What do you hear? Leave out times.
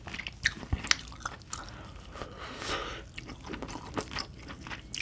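Close-miked eating of crab.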